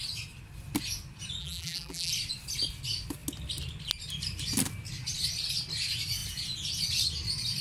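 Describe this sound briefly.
A flock of small birds chirping and twittering continuously, with a few sharp clicks here and there.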